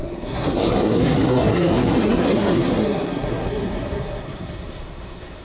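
A small wave breaking and washing up the sand at the shoreline, a rushing surge that swells about half a second in and dies away over the next few seconds.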